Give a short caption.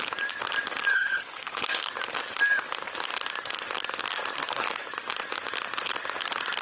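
Bicycle tyres rolling fast over a rough forest road, with a dense, irregular crackling and rattling.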